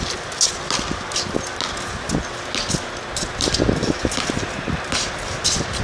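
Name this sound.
knocks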